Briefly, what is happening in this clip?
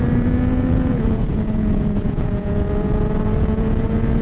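Yamaha XSR900's inline-three engine through a Kelpi Custom Moto shorty exhaust, pulling up through the gears.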